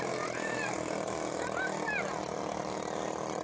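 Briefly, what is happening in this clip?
Small 6.5 hp ketinting longtail engines on racing boats running at speed: a continuous, steady engine buzz.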